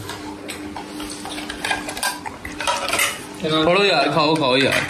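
Spoons clinking and scraping on plates as people eat, a few short clicks over a steady low hum. Near the end a man's voice comes in, drawn out and wavering, louder than the cutlery.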